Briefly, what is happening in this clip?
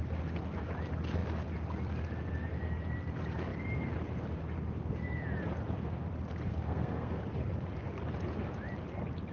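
A boat engine running steadily across the harbour, a low even drone, with light wind on the microphone.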